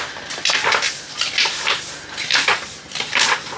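Sheets of a large pad of designer craft paper being leafed through by hand, making a quick series of paper swishes and rustles, roughly two a second.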